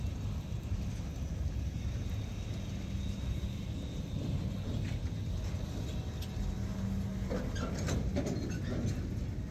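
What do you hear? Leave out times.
Freight train boxcars rolling past on steel wheels: a steady low rumble on the rails, with a few sharp clicks and clanks now and then.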